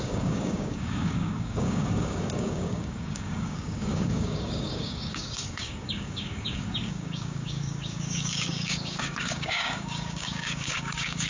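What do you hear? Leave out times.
Small birds chirping in quick high series over a low rumble.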